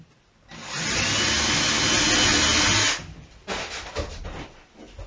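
Cordless drill running steadily for about two and a half seconds with a faint, slightly rising whine, then stopping. A few light knocks and clicks follow.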